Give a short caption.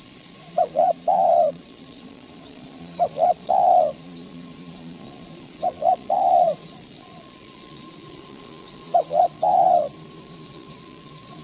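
Spotted dove cooing.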